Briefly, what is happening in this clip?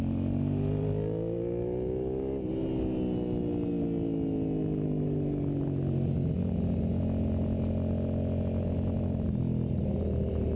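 Suzuki SV motorcycle's V-twin engine under way, with wind rush on the microphone.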